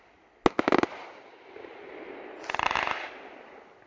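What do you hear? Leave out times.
Ghengis Fireworks category 4 firework cake firing.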